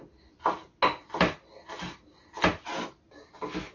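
Chef's knife mincing a jalapeño on a wooden cutting board: about ten uneven knocks of the blade striking the board, some in quick pairs.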